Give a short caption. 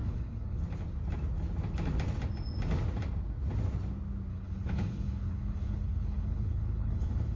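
A double-decker bus under way, heard from the upper deck: a steady low engine and road rumble with the engine note rising and falling.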